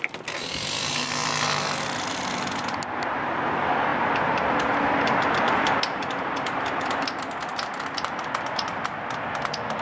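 A vehicle going by on the street: a hiss of tyres and engine that swells over several seconds and fades, with light clicks near the end.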